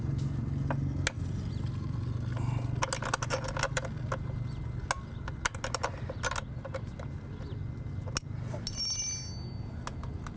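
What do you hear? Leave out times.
Hand tools working a motorcycle's rear chain adjuster bolt, a hex key and a wrench clicking and clinking against the metal in quick sharp taps.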